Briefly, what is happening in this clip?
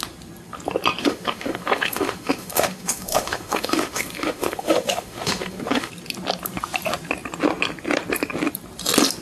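Close-miked chewing and biting of raw seafood.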